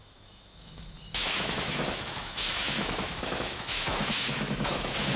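Battle sound of gunfire and explosions, starting abruptly about one and a half seconds in and carrying on densely without a break.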